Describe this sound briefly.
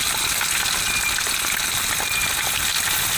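Chicken pieces sizzling in hot oil in a steel pot, a steady crackling hiss, with light clicks and scrapes of a wooden spatula turning the pieces.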